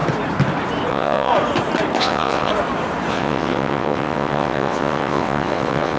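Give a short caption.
Amateur football match on an artificial pitch: players shout across the field and the ball is kicked now and then with sharp thuds.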